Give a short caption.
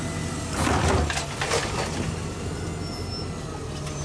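Automated side-loader garbage truck at work.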